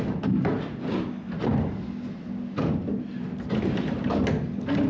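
A handful of short knocks and scrapes against wooden framing, the loudest about one and a half seconds in, as yellow sheathed electrical cable is pulled through holes in the wall studs.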